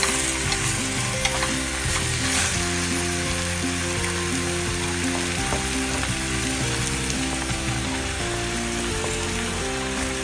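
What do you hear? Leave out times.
Duck and tomato in red curry sizzling in an earthenware clay pot, a steady hiss.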